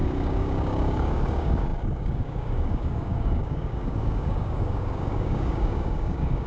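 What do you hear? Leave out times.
Steady rumble of a motorcycle riding through dense city traffic, engine and road noise mixed with surrounding vehicles.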